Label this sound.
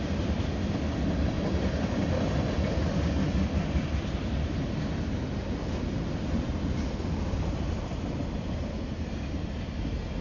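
freight train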